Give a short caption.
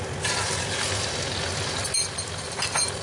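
Kitchen cooking sounds at a wok over a steady low hum: scattered clinks of utensils and dishes against the pan.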